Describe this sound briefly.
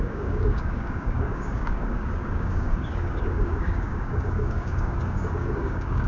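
Doves cooing in repeated low phrases, with a few short high chirps from small birds, over a steady low rumble.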